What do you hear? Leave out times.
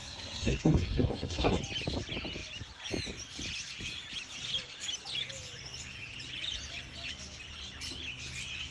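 Budgerigars chirping and chattering constantly, many calls overlapping.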